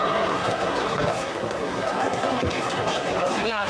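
Two sharp thuds in a boxing ring, about a second and a half apart, as blows land or feet strike the canvas, over the chatter of an arena crowd.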